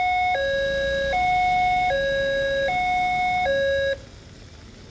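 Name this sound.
crossing alarm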